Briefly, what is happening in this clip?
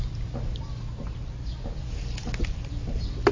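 Outdoor countryside ambience: a steady low rumble with faint bird calls and scattered sharp clicks and taps.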